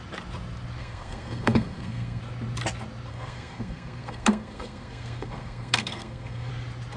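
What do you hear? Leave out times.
Diagonal wire cutters snipping wires inside a karaoke machine's wooden speaker cabinet, with the knocks and rattles of the cabinet and circuit board being handled.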